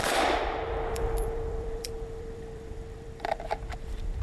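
A single shot from a 9 mm Glock 17 pistol about a quarter second in, fired fast from the draw. A steady ring lingers after it for several seconds. A couple of light clicks come about three and a half seconds in as the pistol goes back into its holster.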